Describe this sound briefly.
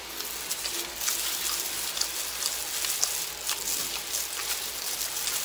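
Many small crackles and crinkles from a disposable plastic glove and crispy fried boneless chicken being handled and picked apart on a plate, with close-up chewing.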